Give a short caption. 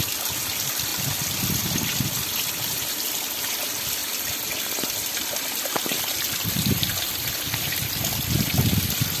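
Small river waterfall trickling and splashing steadily over moss and roots onto stones.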